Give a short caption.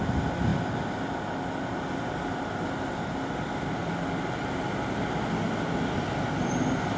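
Airbus A330-203's twin General Electric CF6 turbofan engines running with a steady roar and whine as the airliner touches down and rolls out on the runway. Gusts of wind buffet the microphone a couple of times.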